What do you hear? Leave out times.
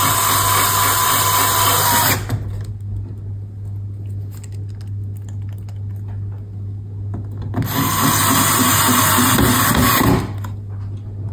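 Electric screwdriver driving small screws into a car head unit's frame.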